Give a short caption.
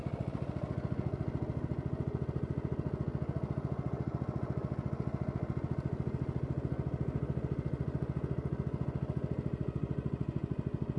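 Small engine of a narrow wooden boat running steadily at constant speed, a fast, even putter as the boat travels along the river.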